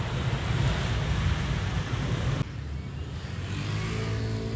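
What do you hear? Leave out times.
Street traffic: motor vehicles running and passing close by.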